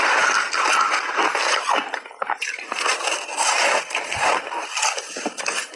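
Shaved ice being crunched and chewed in big mouthfuls right at a clip-on microphone, a dense run of irregular crisp crunches.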